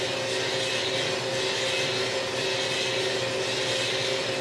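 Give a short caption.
Small drum coffee roaster running mid-roast: a steady mechanical hum from its drum motor and fan, holding two even tones over a hiss of air noise.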